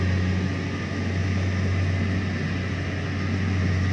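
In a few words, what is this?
combine harvester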